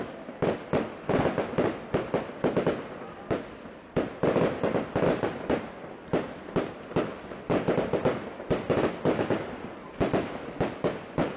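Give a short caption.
Aerial fireworks display.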